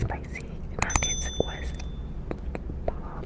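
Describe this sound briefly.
A person chewing and eating close to the microphone, with many sharp wet mouth clicks and soft whispering.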